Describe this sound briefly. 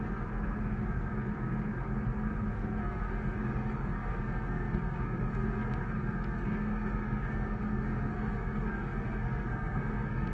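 Sling 2 light aircraft's Rotax flat-four engine and propeller running steadily in flight, heard inside the cockpit. It is an even drone with several steady tones and no change in pitch.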